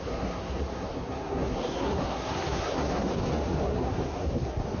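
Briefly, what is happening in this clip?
Ocean surf breaking on a sandy beach: a continuous wash of waves with wind buffeting the microphone.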